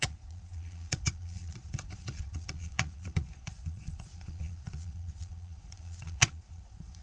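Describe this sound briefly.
Scattered small metallic clicks and taps as a screwdriver turns the terminal screws and wires are pressed into a 30 amp RV outlet.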